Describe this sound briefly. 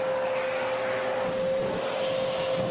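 Vacuum cleaner running steadily with a constant whine, its floor nozzle drawn back and forth over a long-haired cat's fur, so the rush of air changes a little with each stroke.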